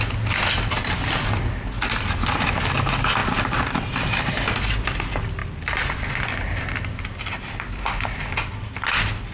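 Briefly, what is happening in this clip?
Sheet of paper being folded and creased by hand, with faint rustling and a few sharp taps or clicks.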